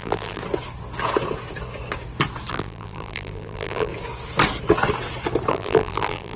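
Rustling and scattered light clicks and taps of a subscription box's packaging and products being handled and unpacked, with a sharper knock about six seconds in.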